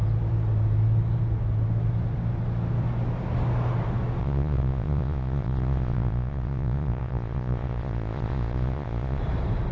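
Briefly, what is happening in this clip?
Wind rushing over the microphone of a camera riding along on a bicycle, a steady low rumble.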